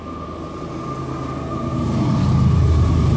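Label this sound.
freight train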